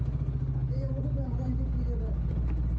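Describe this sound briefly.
Motorcycle engine idling steadily at a standstill.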